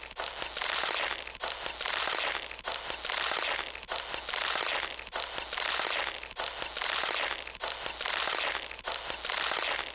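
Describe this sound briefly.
Water spraying from a garden hose nozzle onto plants and leaves: a rushing, hissing spray that swells and dips in an even, repeating rhythm.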